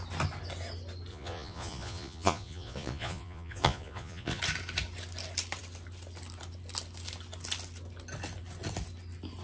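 Close-miked eating sounds: wet chewing and lip smacking of bhatura soaked in mutton curry, with the soft tearing of the puffed bread and fingers squelching in the curry. Irregular sharp mouth clicks run throughout, the loudest about two and three and a half seconds in, over a steady low hum.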